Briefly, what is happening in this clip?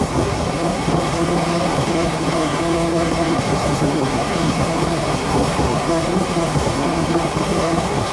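Yamaha 115 hp outboard motor running steadily at cruising speed under the load of a towed ride tube, over the rush of the boat's wake.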